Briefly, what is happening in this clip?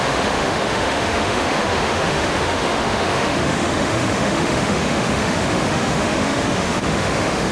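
Floodwater from Ladybower Reservoir's bellmouth spillway (the 'plughole') pouring out of its outlet tunnel into a stone channel: a loud, steady rush of turbulent water.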